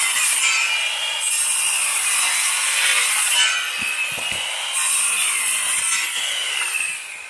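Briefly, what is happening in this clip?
Woodworking power machine running and cutting wood.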